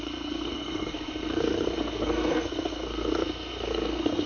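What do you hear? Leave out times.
Electric hand mixer running steadily, its wire beaters whisking cake batter in a plastic bowl, a continuous motor hum with a thin steady high whine.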